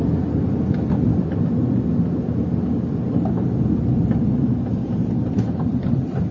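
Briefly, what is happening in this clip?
A car being driven along a city street: steady low rumble of the engine and the tyres on the road, with no sudden events.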